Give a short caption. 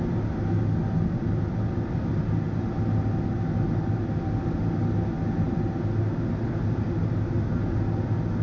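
Steady cabin drone of a Boeing 777-300ER in flight, heard inside the cabin: the GE90 engines and rushing airflow make an even, low-pitched roar that does not change.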